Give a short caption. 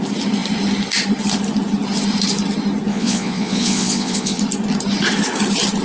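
Victorinox Picknicker pocket knife handled in nitrile-gloved hands as its red plastic scale is pressed back on: scattered small clicks and rubbing of plastic and metal, with a few sharper clicks.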